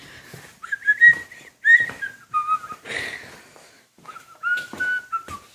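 A person whistling a short tune, a string of separate notes with small slides in pitch, the last one lower, mixed with a few knocks and handling noises.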